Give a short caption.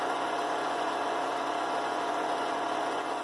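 A cheap benchtop drill press running steadily, spinning the disc used to grind a carbide end mill.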